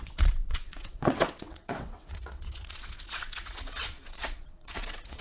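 Foil-wrapped Panini Contenders Draft Picks card packs crinkling and crackling as they are pulled from their cardboard box and torn open by hand, with a dull thump a little under half a second in.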